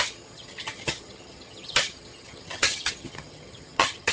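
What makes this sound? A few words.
tool strikes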